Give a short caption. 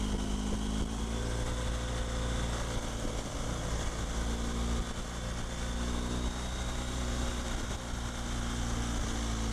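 BMW R 1250 GS HP's boxer-twin engine running under way on the move. Its pitch rises and falls slowly as the throttle opens and closes through the bends.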